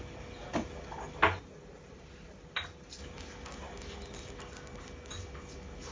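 Kitchen clatter as a plastic container and a pan are handled at a stove: a few separate knocks and clinks, the loudest about a second in, over a steady hum.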